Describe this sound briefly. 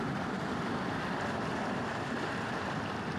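Ocean surf breaking and washing up a shallow beach.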